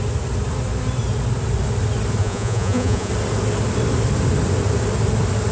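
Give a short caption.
A honeybee swarm humming steadily, the mass of bees crawling up a wooden ramp into a hive. A thin, steady high tone runs over the hum.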